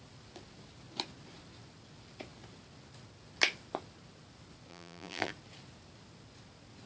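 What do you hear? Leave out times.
Plastic acrylic paint tubes and bottles being handled over a paper plate: scattered sharp clicks and taps of caps and tubes, about twenty in all, with quiet gaps between them.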